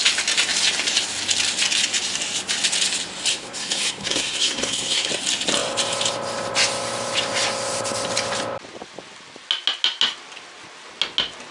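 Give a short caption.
A hand tool scraping and gouging wood out of a narrow groove in a log.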